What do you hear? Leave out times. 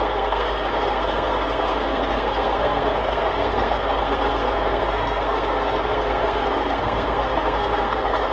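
Small benchtop metal lathe running steadily under power, turning down the threaded end of an allthread rod with light cutting passes.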